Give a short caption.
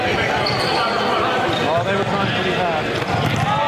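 Sports shoes squeaking on a wooden gym floor during play, amid players' shouts and spectators' chatter.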